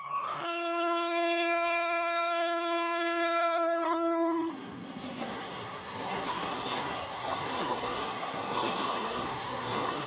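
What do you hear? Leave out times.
Electric horn of an EMU local train: a few short broken toots.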